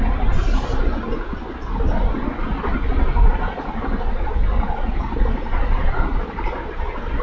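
Low, uneven background noise with a deep rumble and no speech, and a brief high hiss about half a second in.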